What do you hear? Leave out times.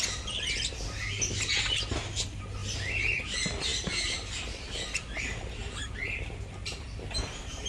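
A group of budgerigars chattering and squawking, a dense run of high-pitched calls that swells and fades in stretches.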